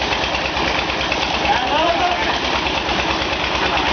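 An engine running steadily with a low, even chug of about a dozen beats a second, under the rush and splash of water pouring from a pipe into a pool. People's voices and shouts sound over it.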